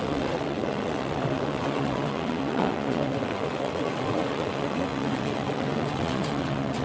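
Autorack freight cars rolling past close by: a steady rumble of steel wheels on the rails.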